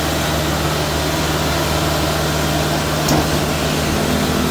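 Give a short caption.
Kubota DC70 Plus combine harvester's diesel engine running steadily as the machine climbs on its rubber tracks up steel loading ramps onto a truck.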